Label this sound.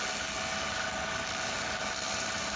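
wood lathe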